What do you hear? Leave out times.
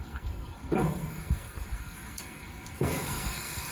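Water-soaked wood smoking chunks being set into the charcoal firebox of an offset smoker: about six separate knocks and clunks of wood on charcoal and the box, irregularly spaced.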